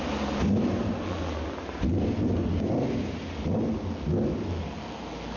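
E39 BMW M5's V8 running at low revs through a cat-less header and custom stainless performance exhaust, a steady deep rumble with brief swells in pitch as the car creeps along at walking pace.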